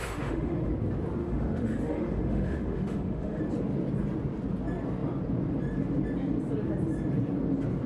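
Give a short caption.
Steady rumble of a moving passenger train heard from inside the car.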